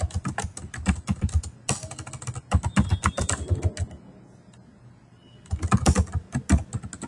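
Computer keyboard being typed on: rapid runs of key clicks, a pause of about a second and a half, then another quick run near the end.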